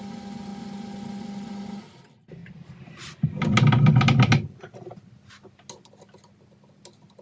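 Boxford metal lathe running steadily with a motor hum, then switched off and spinning down to a stop about two seconds in. About a second later comes a loud rattling clatter lasting about a second, followed by scattered light clicks.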